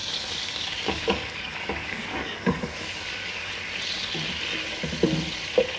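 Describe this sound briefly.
Diced chicken frying in hot oil in a pot, a steady sizzle, while a wooden spatula stirs it, with frequent short scrapes and knocks against the pot.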